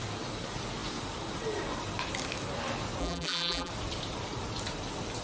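Stainless steel ladle knocking and scraping against a wok as clear soup is scooped out into a bowl: a few light clinks, then one sharp clank a little past halfway, over a faint steady hiss.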